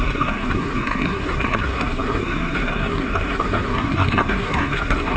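Motorboat under way: the original 175 HP Sea Ray motor of a 1988 16-foot Sea Ray center console running steadily beneath the rush of water along the hull and wind on the hull-mounted microphone. One sharp knock near the end.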